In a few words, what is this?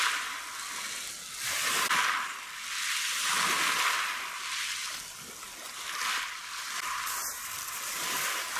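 water splashing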